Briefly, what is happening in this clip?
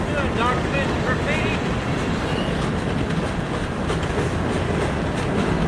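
Freight train of covered hopper cars rolling past close by: a steady, loud rumble of wheels on rail with clickety-clack over the joints.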